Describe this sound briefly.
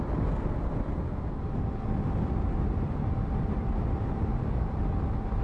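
Motorcycle cruising at road speed in strong wind: a loud, steady rush of wind buffeting the microphone, with a faint engine tone underneath that shifts in pitch a few times.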